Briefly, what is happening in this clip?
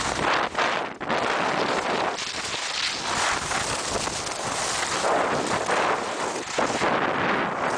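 Rushing wind buffeting the camera microphone of a skier skiing downhill, mixed with the hiss of skis sliding on packed snow.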